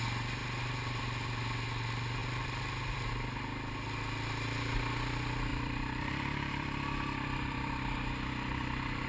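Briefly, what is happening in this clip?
Four-wheeler ATV engine running steadily under way, heard from the rider's own quad.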